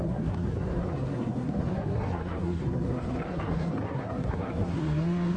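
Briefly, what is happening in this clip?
Quadcopter's electric motors and propellers humming, heard from the camera on the craft, with strong gusty wind buffeting the microphone.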